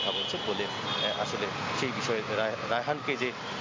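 A man talking over steady street traffic noise, with a thin high steady tone in the first second and a half.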